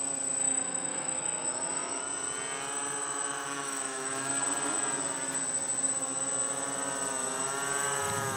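Electric quadcopter built from a cat's body flying overhead: its motors and propellers give a steady buzzing hum of several pitches that waver up and down as the rotors speed up and slow.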